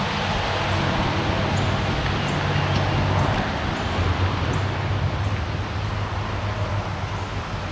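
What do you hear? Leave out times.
Wind buffeting the microphone during a walk outdoors: a steady low rumble with a rushing hiss over it.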